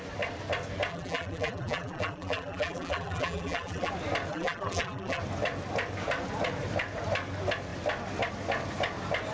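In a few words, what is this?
boat engine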